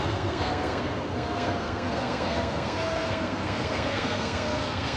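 Airliner flying past, its jet engines loud and steady, with a whine that slowly falls in pitch.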